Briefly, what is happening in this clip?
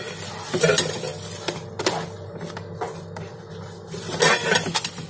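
Refrigerator running with a steady hum, under scattered knocks and clinks of stainless steel bowls on the fridge shelves.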